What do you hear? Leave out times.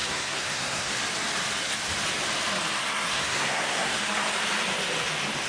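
H0 model trains running on the layout.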